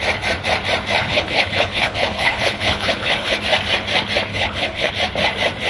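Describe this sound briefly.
Water buffalo eating chopped green fodder from a trough.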